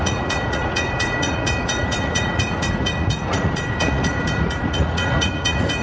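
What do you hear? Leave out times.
Freight cars rolling past with wheel and rail noise, under the rapid, steady ringing of a level-crossing bell.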